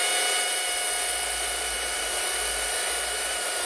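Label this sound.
chainsaw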